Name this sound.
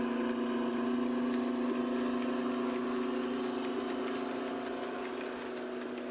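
model locomotive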